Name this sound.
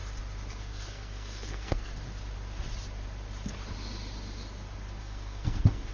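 hum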